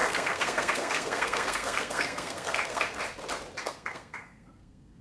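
Audience applauding, many hands clapping, dying away about four seconds in.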